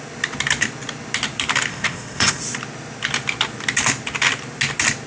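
Keystrokes on a computer keyboard: irregular clicky typing in a few short runs with brief pauses between, one keystroke louder about halfway, as a short DOS command is typed.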